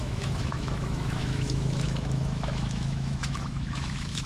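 A small engine running steadily at low speed, with scattered light clicks over it.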